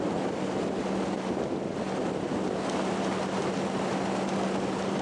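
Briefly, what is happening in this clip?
Motorboat under way at a steady speed: a constant engine drone under wind buffeting the microphone and the rush of water.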